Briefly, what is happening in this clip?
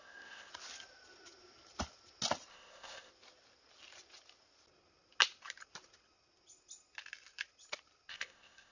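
Fresh bamboo shoots being peeled by hand, the husk sheaths torn and snapped off in irregular crisp cracks and rustles.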